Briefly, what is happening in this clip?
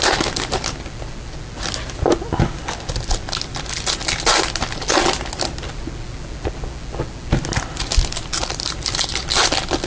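2024 Bowman Baseball trading-card pack wrappers being torn open and crinkled by hand, in irregular bursts.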